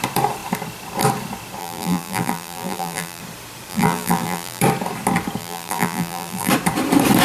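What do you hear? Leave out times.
Hook pick scraping and clicking against the pins of a challenge lock held under tension: irregular small clicks and scrapes.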